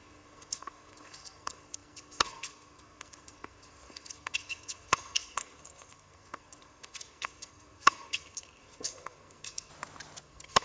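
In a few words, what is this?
tennis racket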